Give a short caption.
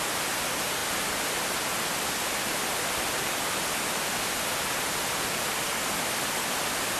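Waterfall pouring off a rock ledge into a shallow pool.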